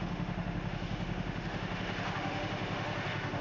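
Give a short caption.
Boeing CH-47F Chinook tandem-rotor helicopter in flight, with twin Lycoming T55 turboshaft engines: its rotor blades beat with a rapid, even rhythm over the engine noise, loud and steady.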